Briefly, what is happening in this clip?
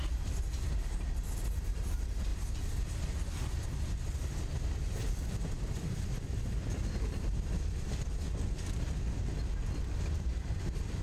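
Freight train cars (boxcars and covered hoppers) rolling past close by: a steady low rumble of steel wheels on the rails, with occasional faint clicks.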